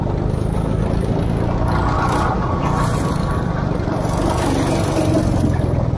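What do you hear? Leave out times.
Go-kart's small petrol engine running hard under the driver's seat, its note rising and falling through corners and straights.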